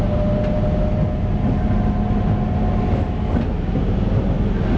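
MEMU electric passenger train running: a loud, steady rumble with a faint steady whine that fades out about three seconds in.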